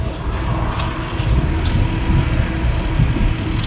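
Wind rumbling on the microphone outdoors: an uneven low rumble.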